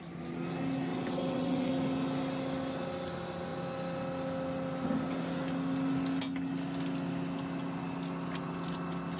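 Volvo excavator's diesel engine and hydraulics running steadily as the loaded bucket swings over. From about halfway through, scattered clicks of a few stones trickling from the bucket edge.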